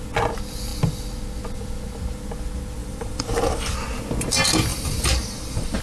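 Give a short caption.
Scattered light clicks and taps from handling a small circuit board and a soldering iron on a wooden bench.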